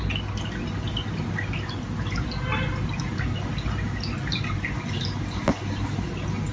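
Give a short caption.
Aquarium water trickling and dripping softly in small irregular drips over a low steady hum.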